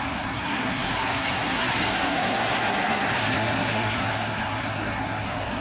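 Steady low hum under a rushing background noise that swells and fades about halfway through.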